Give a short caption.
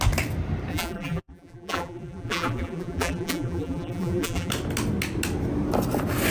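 Fidget toys being handled.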